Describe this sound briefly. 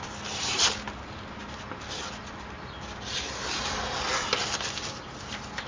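Sheet of newspaper crackling and rustling as it is handled, in irregular sharp crinkles.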